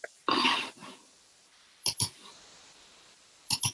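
Clicks at a computer while logging in to a web page: two quick pairs of sharp clicks about a second and a half apart, with a short soft rustle near the start.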